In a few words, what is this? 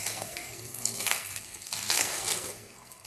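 bubble wrap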